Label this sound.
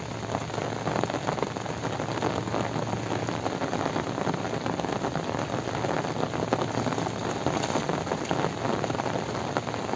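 rain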